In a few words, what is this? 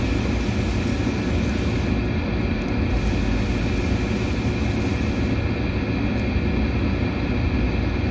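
sprag clutch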